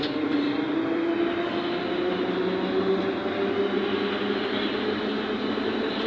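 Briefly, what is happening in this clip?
ZiU-682G trolleybus heard from inside the cabin.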